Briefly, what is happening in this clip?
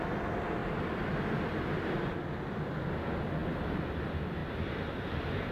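Boeing 777-300 airliner's twin jet engines running steadily at taxi power: a deep rumble with faint whining tones.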